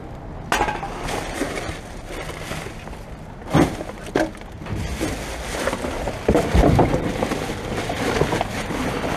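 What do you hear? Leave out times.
Rubbish being sorted by hand inside a full dumpster: plastic bin bags rustling and crackling, with a handful of sharp knocks and clinks of cans and bottles scattered through.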